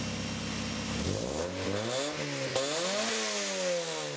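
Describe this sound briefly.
NA Mazda Miata four-cylinder with a Borla exhaust, header and catalytic converter.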